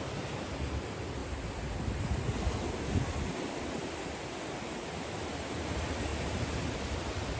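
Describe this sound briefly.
Sea surf washing on the shore, a steady rushing noise, with wind buffeting the microphone in low gusts.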